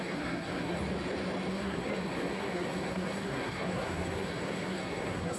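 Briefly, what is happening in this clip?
Covered hopper cars of a freight train rolling past close by: a steady loud rumble of steel wheels on rail, with a constant low hum and a few brief high-pitched wheel squeals.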